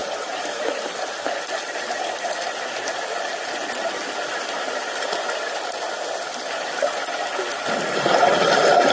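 Underwater ambience on a scuba dive: a steady hiss with a few faint clicks, then about eight seconds in a louder rush of bubbling as the diver breathes out through the regulator.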